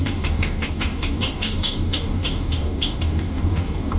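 A quick, even run of small clicks, about six a second, that stops shortly before the end, over a low steady hum.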